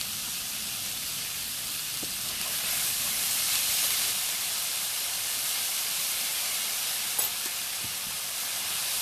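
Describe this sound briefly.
Julienned potatoes and carrots sizzling in hot oil in a nonstick pan as they are stir-fried, with a few sharp knocks.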